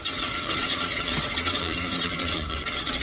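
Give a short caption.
A pet hamster scratching and rasping at its cage, a scratchy rasp in long stretches broken by short pauses.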